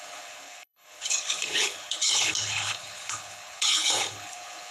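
A steel spoon stirring and scraping through thick, wet meat marinade in a steel pot, with clinks against the pot, in irregular strokes loudest near the middle. A faint steady hum runs underneath.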